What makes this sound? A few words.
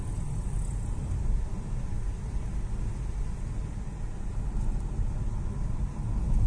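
waterfall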